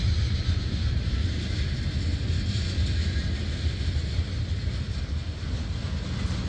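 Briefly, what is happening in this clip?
Freight train of tank cars and covered hoppers rolling past: a steady rumble of steel wheels on rail, with some clickety-clack.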